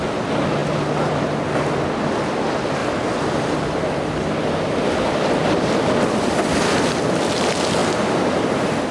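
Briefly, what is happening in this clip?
Wind buffeting the microphone over surf rushing in the inlet.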